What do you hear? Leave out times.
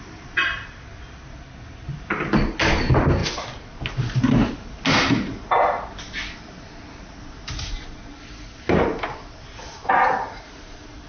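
A series of sharp clinks and knocks from glassware (drinking glasses and glass measuring cups) being set down on the shelves of a kitchen cabinet, some clinks ringing briefly.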